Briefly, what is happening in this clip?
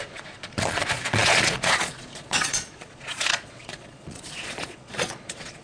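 Kitchen knife cutting and breaking the tough outer leaves off a raw artichoke.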